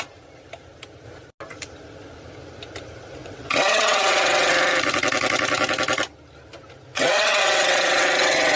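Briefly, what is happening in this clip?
A loud handheld power tool run in four bursts, each with a quick spin-up when it starts and a steady running sound until it is switched off abruptly.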